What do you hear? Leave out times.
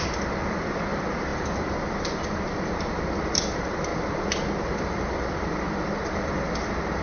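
Small wood fire crackling in a fireplace: a few scattered sharp pops.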